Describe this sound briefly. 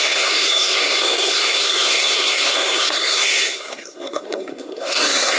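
Deerma handheld stick vacuum cleaner running, a steady rushing hiss with a thin high motor whine as its floor brush is pushed over a wooden floor.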